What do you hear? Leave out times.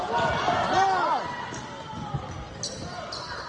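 A basketball bouncing on a hardwood gym floor during play, with voices calling out in the echoing gym.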